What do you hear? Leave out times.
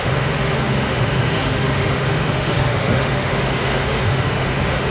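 A steady low hum under even background noise.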